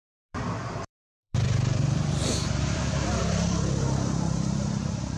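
A motor vehicle's engine running steadily close by, a loud low hum. It starts abruptly after two brief cuts to silence near the start.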